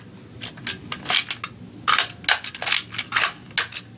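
A Nerf Reflex toy blaster being worked by hand: about a dozen sharp plastic clicks and snaps, irregularly spaced, as its mechanism is primed and triggered.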